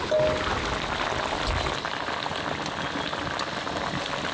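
Hilsa curry boiling hard in a metal karai over a wood fire, a dense crackle of popping bubbles. About a third of a second in, the metal lid clanks with a brief ring as it is lifted off.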